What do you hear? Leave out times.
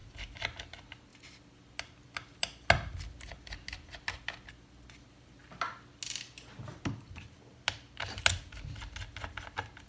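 Small irregular clicks and taps of a T5 Torx screwdriver on the tiny screws holding a MacBook Pro's trackpad as they are unscrewed, with a few sharper knocks. A faint steady hum runs underneath.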